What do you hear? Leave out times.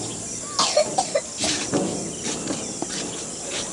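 Open-air ambience with a steady high insect drone.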